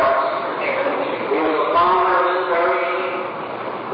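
Voices singing in a church, held notes running on without a break, on an old tape recording that sounds muffled with no high treble.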